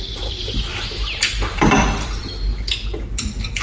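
Wooden chopsticks lightly tapping and clinking against a ceramic bowl and saucer: a few scattered light clicks, with a slightly heavier knock about two seconds in.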